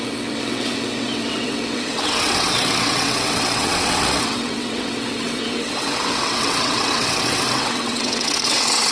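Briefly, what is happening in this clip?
Kingsew overlock sewing machine stitching lace onto fabric: a steady motor hum.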